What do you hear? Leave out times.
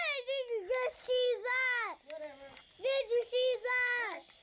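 A child's high-pitched wordless vocalizing, a string of short sliding calls broken by pauses.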